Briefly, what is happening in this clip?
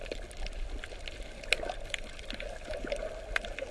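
Water noise from snorkeling.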